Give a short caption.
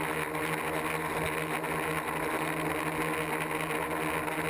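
Multicopter's electric motors and propellers humming steadily in flight, close to the onboard camera.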